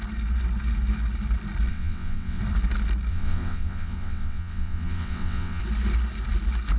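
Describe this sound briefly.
Steady wind rumble on the microphone with tyre noise from a handbike rolling along asphalt, recorded from a camera mounted on the bike.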